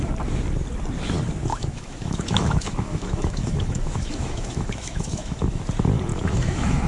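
Wind buffeting the microphone in low gusts over the rush of a shallow river, with a few faint clicks.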